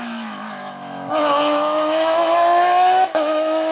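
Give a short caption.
Rally cars at full throttle on a closed special stage: a loud engine note climbing in pitch through the gears, with sharp cracks at the first few shifts.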